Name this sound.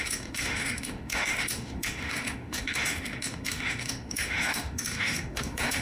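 hex driver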